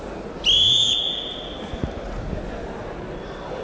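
Referee's whistle: one short, steady, high-pitched blast about half a second in, signalling the start of the bout, with an echo trailing off in the hall.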